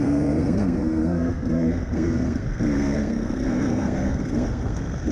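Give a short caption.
Dirt bike engine under hard riding, its pitch rising and falling again and again as the throttle is opened and closed, with brief dips between bursts of revs.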